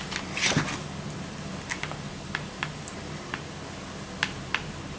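Pages of a paperback book being turned by hand: soft paper swishes in the first second, then scattered light clicks and flicks of page edges.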